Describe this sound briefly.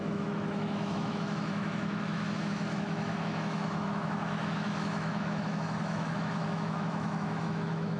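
John Deere S680 combine harvester running under load while harvesting wheat: a steady, unbroken mechanical drone with a constant low hum, its hiss shifting slowly as the machine travels across the field.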